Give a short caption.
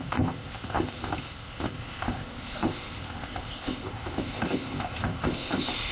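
Output coupling flange of a Velvet Drive marine transmission being worked onto its shaft by hand: scattered clicks and knocks of metal parts.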